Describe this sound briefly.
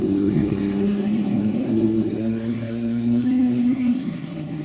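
McLaren MP4-12C's twin-turbo V8 revving and accelerating past, its pitch rising and dropping several times.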